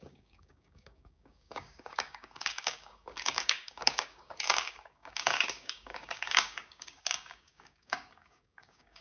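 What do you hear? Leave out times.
Labrador–golden retriever mix chewing a dried chew treat.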